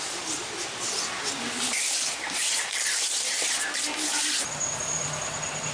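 Hands rubbing and smoothing damp clay, a scratchy hiss in several strokes over about three seconds. About four and a half seconds in, a steady high thin whine begins.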